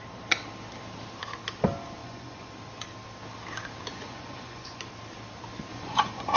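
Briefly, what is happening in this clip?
Scattered sharp clicks and taps of a spatula scraping and knocking against a metal can of sweetened condensed milk as it is emptied into a stand mixer's steel bowl.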